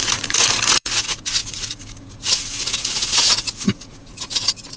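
A plastic bag crinkling as it is torn open, then scattered light clicks and taps of small plastic speedcube pieces tipped out and handled on a cloth-covered table.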